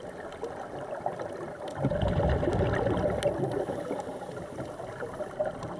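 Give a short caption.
Scuba divers' regulator exhalations heard underwater.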